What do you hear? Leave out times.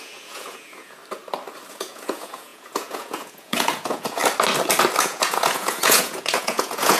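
Clear plastic wrapping around a toy pony being crinkled and torn open by hand. A few soft handling clicks come first.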